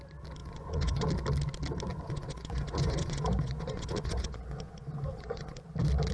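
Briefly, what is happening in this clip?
Water rushing and splashing against an outrigger canoe's hull as the crew paddles, with wind rumbling on the microphone and loud surges of splash several times.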